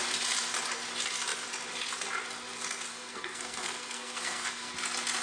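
Omega NC900HD slow masticating juicer running, its auger crushing celery stalks: a steady motor hum under irregular crunching. The fibrous celery is being run through last to clear the leftover greens out of the auger.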